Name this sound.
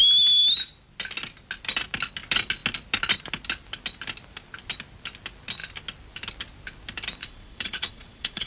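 clicking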